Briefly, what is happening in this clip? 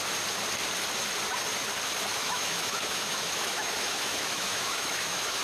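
Rainforest stream rushing steadily over rocks and a small cascade, with a few faint crackles from a campfire.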